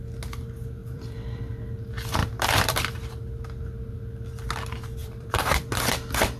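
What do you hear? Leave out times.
A deck of oracle cards being shuffled by hand: a few scattered taps.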